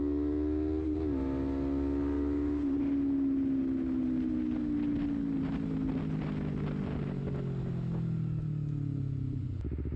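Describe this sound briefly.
Honda CBR250RR parallel-twin engine running through an Akrapovič header and Arrow muffler while being ridden. The revs fall as it slows.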